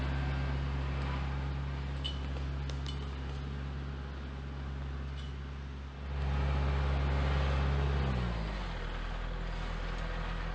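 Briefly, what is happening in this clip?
Kubota L4701 compact tractor's diesel engine running at a steady speed.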